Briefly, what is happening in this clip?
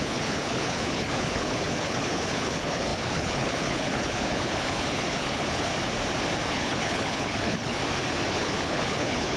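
Ocean surf breaking on a rocky shore: a loud, steady rush of waves and churning water.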